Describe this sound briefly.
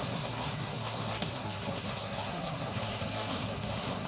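Kubota M7172 KVT tractor running steadily under load while its rear-mounted Valentini Apache 2000 stone crusher grinds through stony soil.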